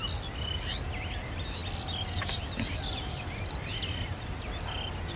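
Rural outdoor ambience: a steady high-pitched insect drone under many short, scattered bird chirps and whistles, over a low steady rumble. One sharp click sounds near the end.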